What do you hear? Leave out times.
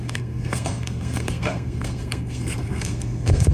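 Stack of trading cards being flipped through and slid across one another in the hands, giving scattered soft flicks and clicks.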